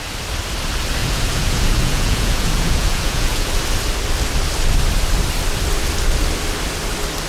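Wind blowing in the open: a steady rushing noise with uneven low rumbling as gusts buffet the microphone, swelling somewhat in the middle.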